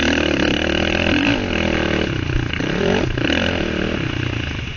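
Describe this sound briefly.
Suzuki LT-R450 quad's single-cylinder four-stroke engine under hard throttle, its revs rising and falling as the rider accelerates and backs off.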